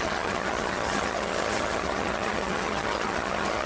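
Steady background hiss with a faint hum and no distinct events: room tone.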